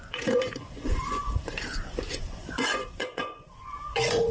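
A perforated metal ladle stirring and scraping chicken pickle (chicken achar) in an aluminium pot, with a few sharp scrapes and knocks against the pot's side. A steady tone comes in near the end.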